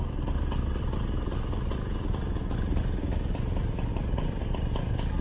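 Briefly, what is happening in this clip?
A small engine running.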